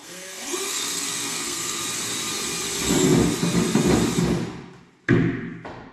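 Cordless drill spinning up and boring a hole through a cabinet's back panel: a steady motor whine that gets louder and rougher for about a second and a half in the middle, then winds down. A sharp knock just after the drill stops.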